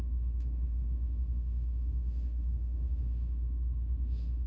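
A steady low rumble, with a faint steady tone above it.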